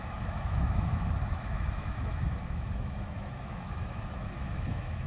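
Wind buffeting the camera microphone, an uneven low rumble that swells and fades in gusts, over a faint steady hum, with a few faint high chirps about three seconds in.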